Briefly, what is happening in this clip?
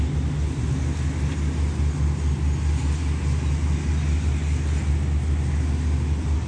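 Diesel passenger train standing at a station platform, its engine running steadily as a low hum.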